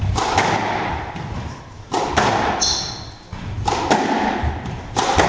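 Squash rally: the ball smacking off rackets and the court walls about every one and a half seconds, each hit echoing around the court. A short high squeak about three seconds in, typical of a shoe on the wooden floor.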